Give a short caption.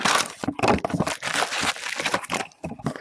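Plastic wrapping and cardboard of a sealed box of football trading cards being torn open and handled, crackling and rustling in irregular bursts.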